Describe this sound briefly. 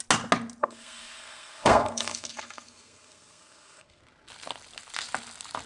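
A car tyre rolling over and crushing one object after another, including plastic slime pots and Kinder Surprise eggs.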